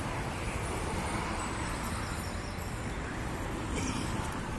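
Steady background noise of road traffic, even and unbroken, with no distinct events.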